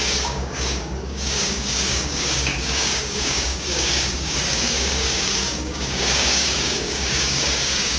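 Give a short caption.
Paint roller with a high-nap (18 mm) wool cover rolling a full load of wet paint onto a wall.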